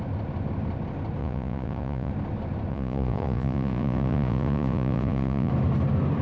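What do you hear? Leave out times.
A transit bus's Cummins ISL9 diesel engine running, heard from inside the bus.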